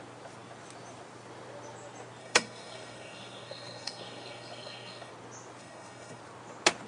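A paint-dipped, prong-covered ball smacked down onto poster board twice, two sharp splats about four seconds apart. Birds chirp faintly in the background.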